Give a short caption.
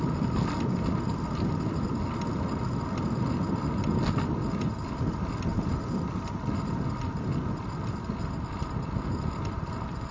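Steady low rumble of wind buffeting and road vibration picked up by a handlebar-mounted GoPro Hero 2 on a bicycle rolling along a paved trail.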